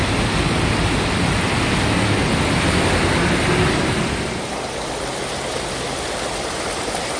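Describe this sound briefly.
Fast, shallow creek water rushing over rocks in a steady wash.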